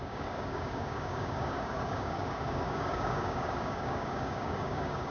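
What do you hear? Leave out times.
Steady road and engine noise inside the cab of a moving vehicle.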